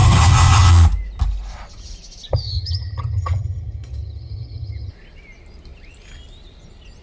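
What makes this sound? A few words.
spiralizer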